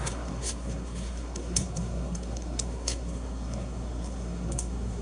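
Scattered light metallic clicks of small steel tools handling and tapping a brass pin-tumbler lock cylinder as it is taken apart, over a faint steady low hum.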